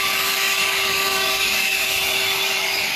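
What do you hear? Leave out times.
EGO LB7650E cordless battery leaf blower running hard: a steady fan whine over a loud rush of air.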